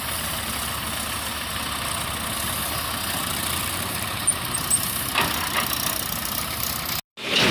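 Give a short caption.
Diesel engines of an excavator and tractors running. First comes a loud, steady engine close by with a deep hum.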